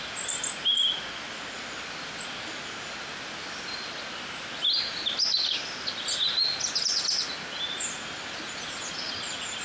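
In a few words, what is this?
bird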